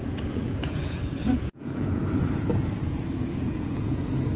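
Steady engine and road noise heard from inside a car's cabin while driving in traffic. A short loud blip comes about one and a half seconds in, followed by a brief dropout.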